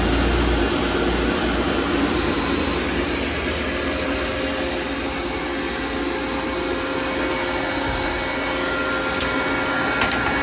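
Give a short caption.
Steady hum and fan whir of a powered-up Doosan Puma TT1800SY CNC turning center's electrical cabinet and its panel cooling unit.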